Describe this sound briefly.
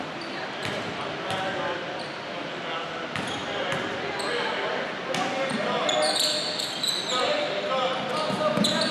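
Basketball bouncing on a hardwood gym floor with repeated sharp thuds, echoing in a large hall, with players' voices calling out on the court.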